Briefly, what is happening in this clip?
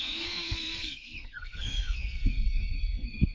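Electric ducted fans on a 3D-printed rocket spun up in two short runs, a high motor whine with a wavering pitch.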